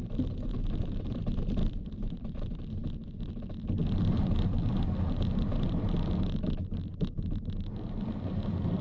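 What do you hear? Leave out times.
Bobsleigh running at speed down an ice track: a loud, steady rumble and scrape of the runners on the ice.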